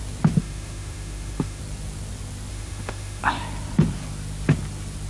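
Slow, irregular footsteps and light knocks, about eight sharp taps spaced roughly a second apart, over a faint steady low hum.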